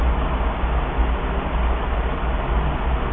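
Steady background hiss with a low hum underneath and no distinct events: the noise floor of the recording.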